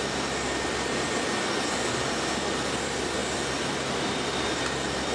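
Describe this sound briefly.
Steady drone of an aircraft's engines and rushing air heard inside the cockpit, with a constant low hum and faint high-pitched whines running under it.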